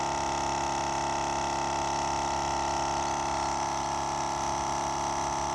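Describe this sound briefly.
GSPSCN dual-cylinder 12V portable air compressor running steadily, a quiet, even hum with a high whine, as it pumps air through its hose into a flat truck tire whose pressure is slowly rising.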